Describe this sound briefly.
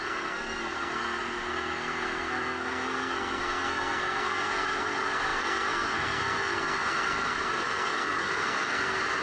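Romet Ogar Caffe 125's single-cylinder engine pulling away and accelerating.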